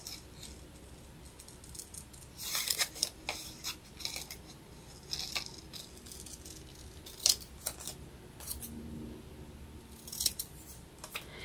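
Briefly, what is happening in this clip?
Scissors snipping through a paper label: a series of quiet, short snips spaced irregularly, with pauses between cuts.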